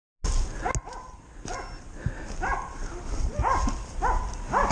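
Hunting dogs barking in a steady string, about two barks a second, as they bay a wild boar. A single sharp crack about a second in.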